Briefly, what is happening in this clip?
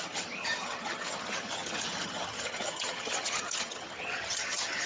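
Boal fish being cut into steaks on a boti, a fixed upright kitchen blade: a run of short crunching clicks as the blade goes through flesh and backbone.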